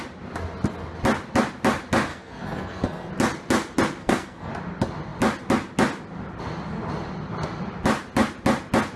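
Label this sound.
rubber mallet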